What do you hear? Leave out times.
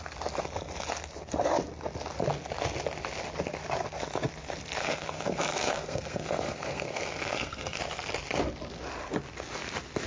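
Bubble wrap crinkling and crackling as it is pulled out of a cardboard box and handled, with irregular sharp crackles among the rustling.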